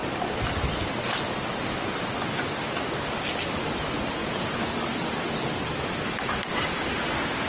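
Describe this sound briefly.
Steady insect chorus trilling over an even background hiss.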